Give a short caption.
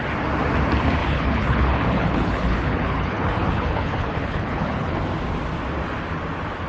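A road vehicle passing.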